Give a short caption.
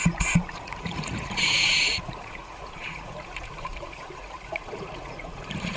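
Scuba diver breathing underwater on an open-circuit regulator.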